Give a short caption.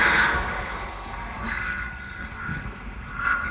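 Jetcentral 90N model turbojet on a Fox glider passing high overhead.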